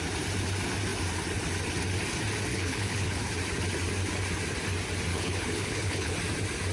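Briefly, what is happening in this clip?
Water rushing and churning along a small irrigation channel over a steady low engine hum.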